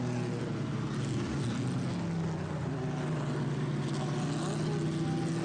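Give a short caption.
Historic sports-prototype race cars going past at speed on a wet track, their engines rising and falling in pitch as they accelerate and shift.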